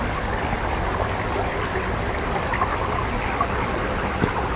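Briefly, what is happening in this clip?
Small woodland stream trickling steadily.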